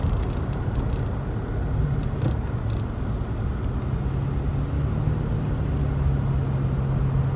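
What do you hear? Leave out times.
Car driving along a road: steady engine hum and road noise.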